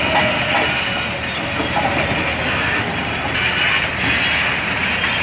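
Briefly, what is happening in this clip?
Caterpillar D10N crawler dozer working: its diesel engine runs under load while the steel tracks clank and squeal.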